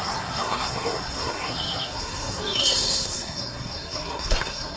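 Marsh evening ambience: insects, likely crickets, chirping in a steady rhythmic pulse over a low background rumble, with a few short faint bird chirps near the middle. A single brief sharp sound stands out about four and a half seconds in.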